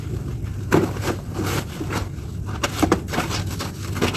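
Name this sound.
laundry scrubbing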